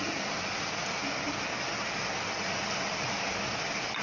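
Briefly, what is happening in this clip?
Pakkavada dough deep-frying in hot oil, a steady sizzle.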